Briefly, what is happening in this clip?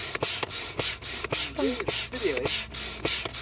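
Hand air pump inflating an Intex Challenger K2 inflatable kayak.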